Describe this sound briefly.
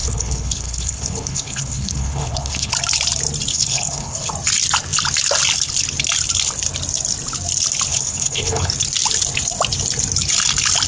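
A stream of water splashing and dripping off a rusty steel knife blade held under it, in an irregular patter of splatters.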